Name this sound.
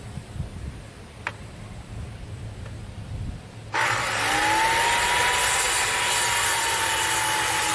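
circular saw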